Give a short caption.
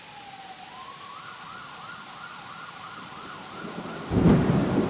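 Steady heavy rain.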